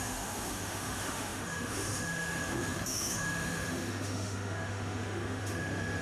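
A CNC mill drilling a deep hole in a billet aluminium runner with a long-series drill under flood coolant: steady machine hum and coolant spray, with a thin steady whine from about half a second in. A few short hissy spurts of coolant and chips come through, the loudest about two and a half seconds in.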